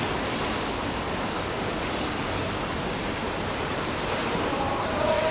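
Steady rushing, water-like noise of an outdoor swimming pool, with faint distant voices near the end.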